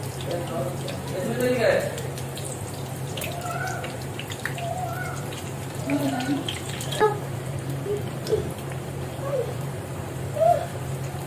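Battered eggplant slices (beguni) deep-frying in hot oil in a pan, a steady sizzle. A wooden stick turning the fritters knocks sharply against the pan a couple of times.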